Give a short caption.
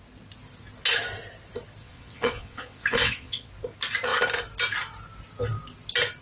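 A metal spoon and a metal bowl clinking and scraping, with some liquid sounds, as sheets of roqaq dough are soaked in the bowl's broth, milk and butter. The sounds are irregular, about a dozen clinks and short scrapes.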